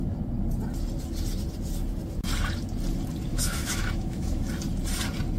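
A plastic-gloved hand tossing julienned radish in wet red-pepper seasoning in a stainless steel bowl: faint, intermittent soft rustles and squishes over a low room hum.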